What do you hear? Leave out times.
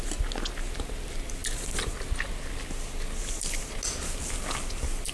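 Close-up mouth sounds of a person eating instant noodles: slurping in mouthfuls of noodles and chewing, with scattered short wet smacks and clicks.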